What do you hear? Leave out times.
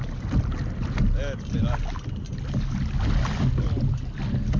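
Strong wind buffeting the microphone in a constant low rumble, with choppy waves slapping and splashing against the kayak's hull.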